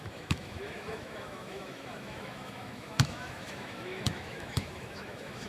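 A basketball bouncing on a hardwood court: four separate bounces at irregular intervals, the loudest a little over two and a half seconds in.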